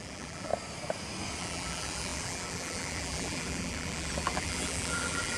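Caterpillar C13 ACERT diesel of an MCI D4500CL coach running, heard from inside the cabin as a steady low hum with hiss, growing slightly louder after about two seconds. Two sharp clicks about a second in.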